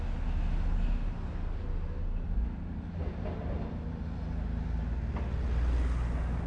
berlin: maybachufer - the city, the country & me: demolition of a warehouse
demolition of a warehouse, excavator with grab breaks up parts of the building
the city, the country & me: march 2, 2016
Berlin, Germany